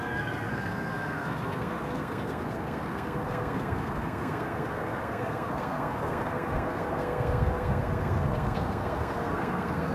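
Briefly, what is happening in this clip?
Outdoor ambience: a steady background hum with scattered short bird calls.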